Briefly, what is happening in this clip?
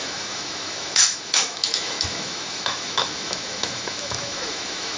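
Click-type torque wrench ratcheting and clicking as the bolts of a Harley-Davidson rear brake caliper are torqued up: scattered sharp clicks and short ratchet rattles.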